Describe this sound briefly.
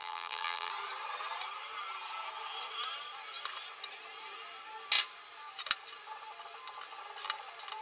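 ASUS laptop case parts being handled during reassembly: light rattling and handling noise over a steady background hum.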